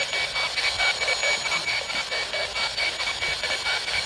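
Ghost-hunting spirit box sweeping through radio stations: a steady hiss of static broken into short choppy blips several times a second, with snatches of sound and a faint steady high tone, played while waiting for an answer to a question.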